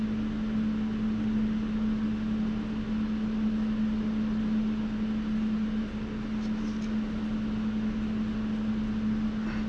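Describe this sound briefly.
Steady hum of a space heater's fan running, holding one low tone throughout, with a few faint light ticks from small wooden pieces being handled.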